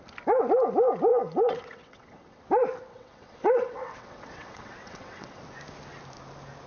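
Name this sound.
goose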